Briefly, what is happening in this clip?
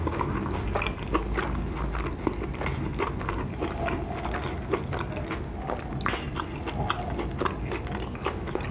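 Close-miked biting and chewing of a bread roll with sausage: many quick, irregular wet mouth clicks and smacks.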